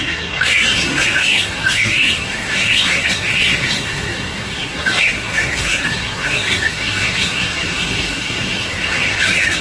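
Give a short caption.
A shrike (pentet) singing a long, unbroken run of short, high chirping notes.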